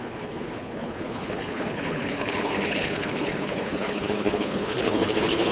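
Race truck engine running at low speed, a steady low rumble that grows gradually louder.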